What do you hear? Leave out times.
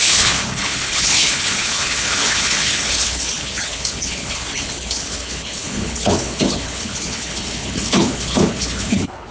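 Water spraying from a handheld shower head onto a dog's coat in a shower stall, a steady rush of water.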